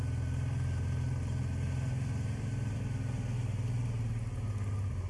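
1996 Honda Transalp's 583 cc V-twin engine running steadily at low revs as the motorcycle rolls slowly along.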